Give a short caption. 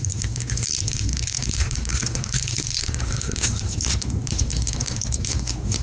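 Plastic twist wrapper of a Jolly Rancher hard candy being unwrapped right against a small microphone.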